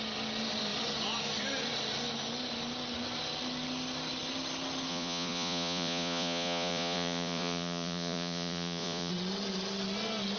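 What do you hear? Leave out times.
Turbocharged diesel pickup running hard under load while pulling the sled, its engine note wavering up and down with a high turbo whistle above it.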